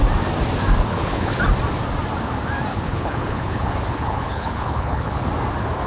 Soundscapes > Nature
Pint Footed Geese, sound collage
Stitched together from two short extracts of a longer recording. A little curlew makes an appearance towards the end. Pink footed geese at dusk roosting at Aberlady Bay. End of Storm Amy. Line Audio CM4s, ORTF. 5th October, 2025.
birds, coast, field-recording, geese